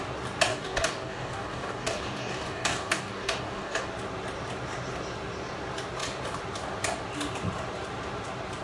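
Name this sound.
blender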